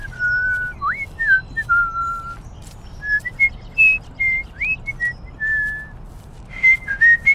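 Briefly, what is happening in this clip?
A person whistling a jaunty tune, one note at a time, with quick upward slides into held notes.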